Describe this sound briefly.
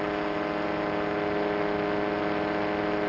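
Nirvana Instinct RC plane's motor and propeller running at a nearly steady pitch, heard from the camera on board, with wind noise; the pitch shifts slightly now and then.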